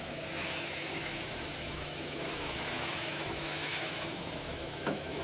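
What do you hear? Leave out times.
Carpet shampoo extractor running: its motor hums steadily while the wand's floor tool is drawn over the carpet, spraying and sucking up water with a steady hiss.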